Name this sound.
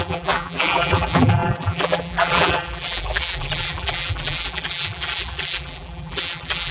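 scrub brush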